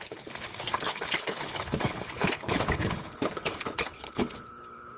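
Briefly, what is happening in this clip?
Daejin Kostal KS-13120HDR hard-drive shredder tearing a desktop hard disk drive apart between its rotating cutters.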